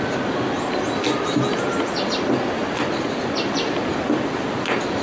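Wooden rolling pin rolling out chapathi dough on a marble board, quiet, with a few light knocks of the pin against the board; the loudest come about a second in and near the end. A bird chirps in quick runs of three in the background.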